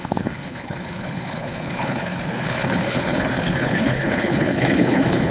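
Bachmann OO gauge Class 24 model diesel locomotive and its train of goods vans running along the track: a steady rumble of motor and wheels that grows louder as the train comes closer, with a few sharp clicks about half a second in.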